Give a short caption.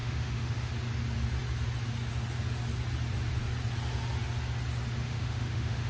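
Steady low mechanical hum with a light hiss above it, unchanging throughout.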